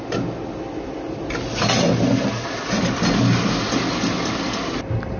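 Cooked chicken and gravy poured from a pressure cooker pot into a hot steel wok: a loud rush of food and liquid hitting the pan about two seconds in, followed by a steady hiss that cuts off abruptly near the end.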